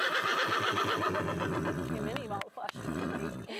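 A brown mare whinnying loudly: one long, fluttering call of nearly three seconds, then a shorter, lower part after a brief break. She is calling to the other horses, unhappy at being separated from them.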